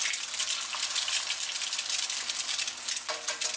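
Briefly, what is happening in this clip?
Eggs frying in butter in a stainless steel skillet.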